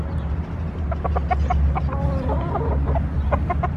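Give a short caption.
A flock of hens with a rooster clucking as they feed.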